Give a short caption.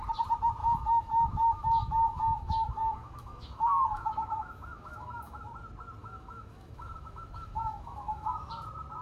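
Zebra dove (perkutut) cooing.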